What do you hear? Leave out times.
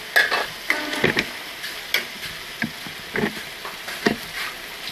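Metal spatula stirring basmati rice into meat in a metal cooking pot, clinking and scraping against the pot.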